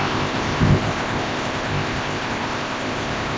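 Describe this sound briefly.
Steady, even rush of falling water from a waterfall about 50 m high.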